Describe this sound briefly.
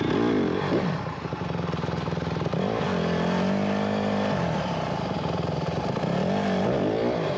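Dirt bike engine revving up and dropping back again and again as the rider accelerates and shifts through the gears.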